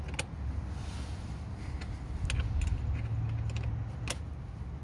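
Wrench clinking on a car battery terminal bolt as the battery cable is reconnected: a few sharp, irregular metallic clicks, the loudest a little past four seconds in, over a steady low rumble.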